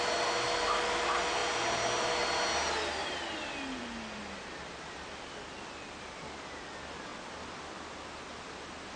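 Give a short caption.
A motor-driven appliance runs steadily with a whine over a rush of air.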